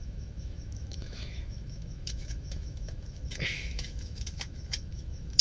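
Snap-off utility knife cutting the clear plastic shrink-wrap off a small cardboard box: scattered light clicks and scrapes, short crinkling rustles of the film about one and a half and three and a half seconds in, and a louder sharp scrape near the end.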